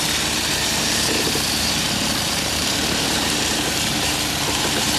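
Several handheld ballast tampers running together, vibrating stone ballast down under concrete sleepers, over the steady running of the small engine that powers them. A continuous, even mechanical hum and buzz.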